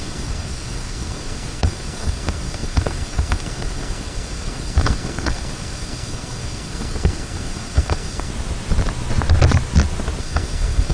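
Computer mouse clicks and light desk knocks: about a dozen short sharp clicks scattered over a steady hiss, with a louder cluster about nine and a half seconds in.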